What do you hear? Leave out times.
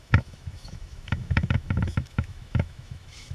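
Axial AX10 RC rock crawler climbing over stone slabs, its tyres and chassis knocking and scraping on the rock in many sharp clicks over a low rumble that swells and fades a few times.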